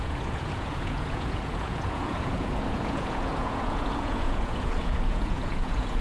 Britasvägen, Helsingfors, Finland - Stream by the grave yard
Ambient field recording for Central Park Archives project 2020.
Recorded with Zoom H4n.